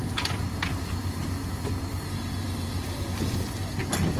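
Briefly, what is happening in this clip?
Backhoe loader's diesel engine running steadily as the backhoe arm digs, with scattered sharp metallic clanks and knocks from the bucket and arm linkage.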